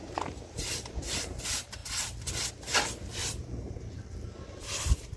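Short hand broom sweeping a rug in quick brushing strokes, two to three a second, with a brief pause a little past the middle.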